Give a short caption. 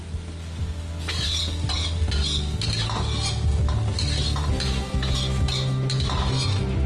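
Metal spatula scraping and tapping around a steel wok as chopped celery is stir-fried, with a light sizzle. The clicks and scrapes come in quick, irregular strokes throughout.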